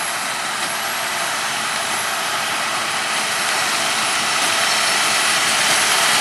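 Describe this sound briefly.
New Holland T7.210 tractor and New Holland BB9060 large square baler running under load while baling grass.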